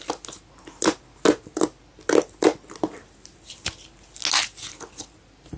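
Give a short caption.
Sticky purple glitter slime being squished and pulled by hand, giving irregular wet clicks and pops.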